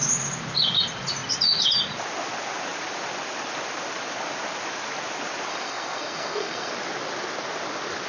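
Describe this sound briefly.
Small birds chirping over the steady rush of a waterfall and its stream.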